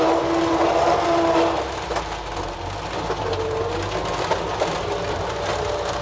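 Series One Land Rover heard from inside the cab while driving slowly off-road: engine and drivetrain running with a steady whine that shifts in pitch as the speed changes, over a low rumble, with a few short knocks and rattles from the body.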